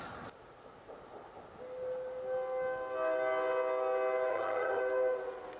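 A diesel locomotive's multi-chime air horn sounding a chord of several notes from an approaching train: a long blast starting about two seconds in, then a brief break and a second blast near the end. Passing-train rumble is heard briefly at the start, cut off abruptly.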